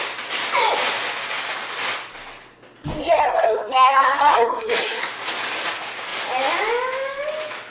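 A woman and children laughing and talking excitedly, with loud high-pitched voices about two and a half seconds in and again near the end.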